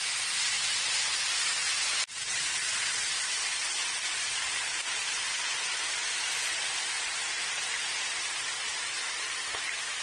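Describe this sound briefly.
Yogurt-marinated whole chicken legs frying in a pan of hot oil as they are laid in: a loud, steady sizzle with spattering.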